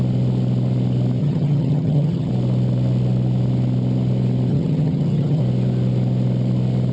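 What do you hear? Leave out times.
Cessna 206's six-cylinder piston engine and propeller running steadily in flight, heard as a loud, even drone from inside the cockpit.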